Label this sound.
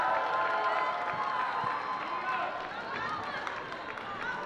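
crowd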